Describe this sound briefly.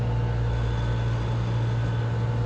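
Steady low hum of running plant-room machinery, with a few steady tones above it and an even wash of noise; nothing starts or stops.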